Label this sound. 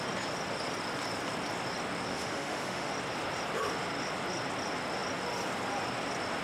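outdoor ambience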